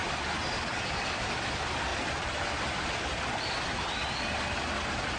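Steady rushing hiss of a flowing stream, with a couple of faint, short high bird notes about three and a half seconds in.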